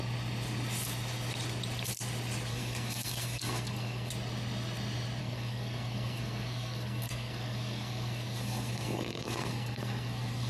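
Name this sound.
room hum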